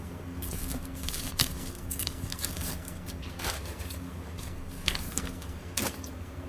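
Clear plastic cookie wrapping crinkling in short irregular bursts as it is handled, over a steady low hum.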